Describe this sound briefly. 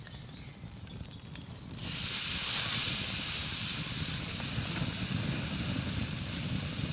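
Wood campfire burning with crackles.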